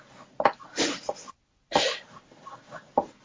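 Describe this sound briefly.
Pencils scratching on paper in short, irregular strokes, as two pencils are drawn with at once, one in each hand.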